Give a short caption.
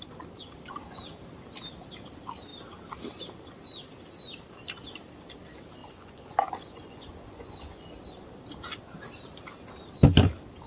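Metal spoons clicking and scraping against fresh coconut shells as the soft flesh is scooped out and eaten.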